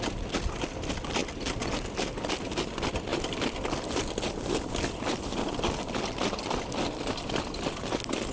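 A harness horse's cart rattling and knocking steadily in a quick, irregular clatter as it is driven along the track, with wind rumbling on the microphone.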